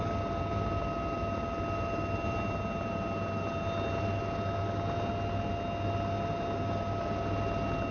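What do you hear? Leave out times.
Steady drone of a military helicopter in flight, heard from inside the cabin at the open door-gun position, with thin steady whining tones over the noise.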